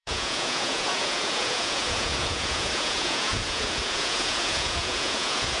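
Waterfall dropping into a rock pool: a steady, even rushing of falling water that cuts in just after the start.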